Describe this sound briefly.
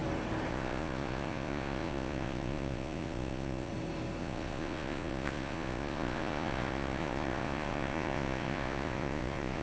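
Steady outdoor background noise.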